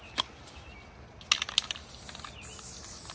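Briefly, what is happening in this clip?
Aerosol spray-paint cans spraying paint in short bursts, a thin hiss with brief gaps. Scattered clicks and knocks run through it.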